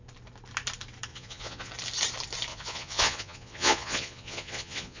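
A foil trading card pack of Panini Mosaic football cards being torn open and its wrapper crinkled: a run of crackling rustles, with the loudest rips about two, three and four seconds in.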